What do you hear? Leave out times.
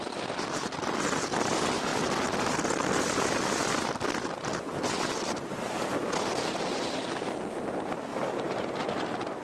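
Wind rushing over the microphone of a camera filming from a moving car, mixed with steady road and tyre noise.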